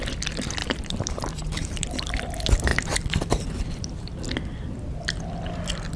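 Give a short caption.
Close-miked chewing of jajangmyeon (thick noodles in black bean sauce): wet mouth sounds with a steady run of small clicks.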